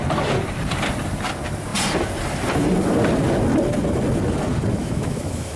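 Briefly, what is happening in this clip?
Small steam tram locomotive running slowly past at close range, with a few sharp metallic clicks from its wheels and running gear. Heavy wind rumble on the microphone.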